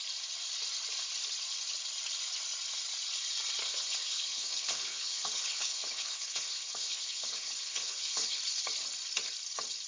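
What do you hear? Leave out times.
Chopped onion and garlic sizzling in hot oil in a wok, stirred with a metal ladle that clicks and scrapes against the pan.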